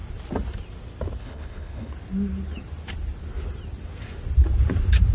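Insects buzzing: a steady, high-pitched chorus that pulses rapidly. From about four and a half seconds in, a louder low rumble rises beneath it.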